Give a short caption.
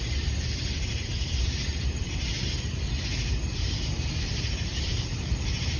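Chorus of night insects: a steady high trill with pulsing chirps, over a low rumble.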